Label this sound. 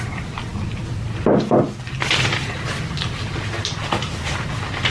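bowl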